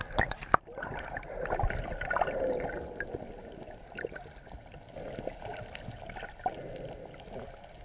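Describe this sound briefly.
Underwater sound picked up by a snorkeler's camera: a steady muffled water wash, broken by scattered knocks.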